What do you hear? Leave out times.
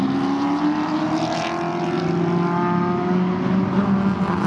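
Several Group A and Group C touring cars racing past at full throttle. Their engines overlap, and their notes fall and rise as the cars ease off and accelerate again through the corners.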